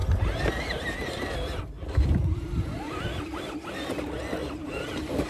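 A 1/10-scale RC crawler's electric motor and drivetrain whining steadily as it crawls slowly through a rocky dirt rut, the whine settling in about halfway through. High wavering sounds come and go over it, and there are a few dull thumps.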